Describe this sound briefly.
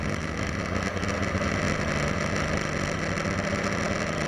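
Blade 350 QX3 quadcopter's motors and propellers buzzing steadily, heard close up from the camera on board.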